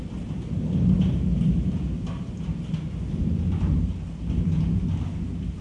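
Low rolling rumble of thunder, swelling and fading several times, over steady rain.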